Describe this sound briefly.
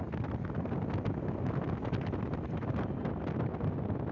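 Wind rushing over the microphone at the open window of a moving vehicle, mixed with its steady road and traffic noise.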